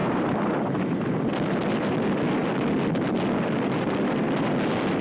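Wind rushing over the microphone of a motorcycle riding at speed: a loud, steady rush, with the bike's running and road noise mixed underneath.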